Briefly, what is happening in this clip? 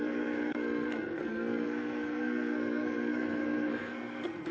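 Vitamix 5200 blender motor running, blending hot water with milk powder and gelatin: a steady whine that shifts in pitch a few times.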